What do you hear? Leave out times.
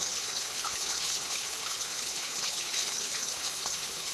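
Battered chicken lollipops deep-frying in hot oil.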